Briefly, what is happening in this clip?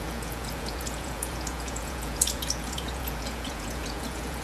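Liquid cleaner poured from a bottle onto kitchen sponges in a stainless steel sink, with scattered drips and splats.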